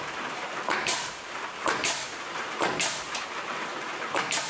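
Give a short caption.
Rain falling steadily on a metal roof, an even hiss.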